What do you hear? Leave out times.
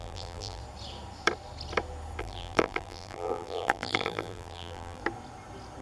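Small birds chirping, with many sharp clicks and knocks over a low steady rumble.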